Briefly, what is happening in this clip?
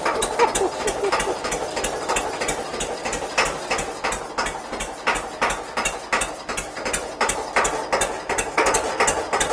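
Hanomag R16 tractor's diesel engine catching on its first start after long standing.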